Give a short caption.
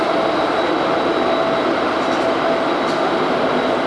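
ChME3 shunting diesel locomotive's six-cylinder engine running steadily as it moves a passenger train slowly along the station tracks, with a thin steady tone over the engine noise.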